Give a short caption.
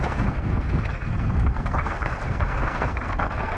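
Mountain bike descending a loose, rocky trail: wind buffeting the microphone and tyres rattling over stones and gravel, with many small knocks and clicks.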